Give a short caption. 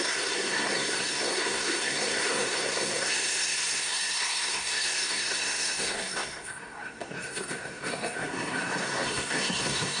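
Freight train of covered hopper cars rolling past close by: a steady loud rumble and rattle of steel wheels on rail.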